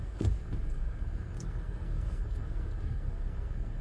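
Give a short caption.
Low, steady engine and road rumble heard from inside a car's cabin as it moves slowly in traffic.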